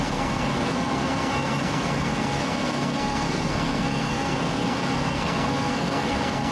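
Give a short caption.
Concrete mixer truck's diesel engine running steadily while its mixing drum turns: a constant, unbroken drone with several steady tones.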